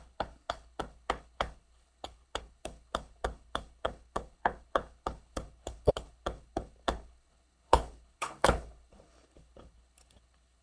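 A thick-bevelled hatchet chopping into a wooden spoon blank, about three quick light blows a second for some eight seconds, then two heavier blows and a few faint taps. The many small chops are cutting a notch where the handle begins on the blank.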